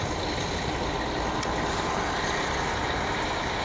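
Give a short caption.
Diesel locomotive engine running steadily as the locomotive rolls slowly past, pulling freight cars.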